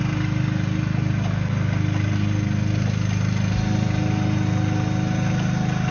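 An engine running steadily at a constant speed, a continuous low drone.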